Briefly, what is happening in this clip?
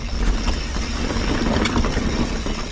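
Mountain bike ridden over damp singletrack with roots and rocks, with low wind and tyre rumble on the bike-mounted camera's microphone and many short rattles and knocks from the bike over the rough ground. A steady high buzz.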